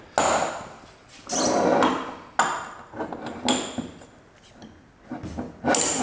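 Steel CV axle flanges and a slotted spool shaft knocking together as the axles are slid onto the shaft: several sharp metal clanks, some with a short ring, and a longer scraping slide about one and a half seconds in.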